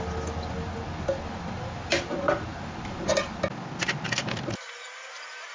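Sharp metallic clinks as a motorcycle carburetor body and its parts are handled and knocked against a stainless steel tray. There are about seven clinks over two or three seconds, the loudest two close together.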